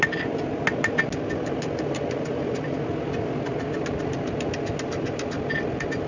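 Blacksmith's hand hammer striking hot steel round bar on an anvil in quick, evenly spaced blows, several a second, each with a short metallic ring, as the bar is bent into a loop handle over the horn. A steady low rumble runs underneath.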